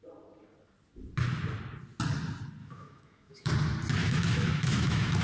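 Many basketballs bouncing on a hard gym floor, ringing in a large hall: two sudden loud bouts that die away, then from about three and a half seconds in a dense, continuous clatter of bounces.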